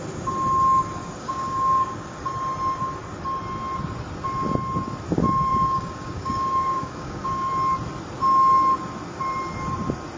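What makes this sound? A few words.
backup alarm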